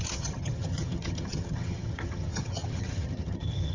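Computer keyboard being typed on: irregular, quick keystroke clicks that thin out near the end.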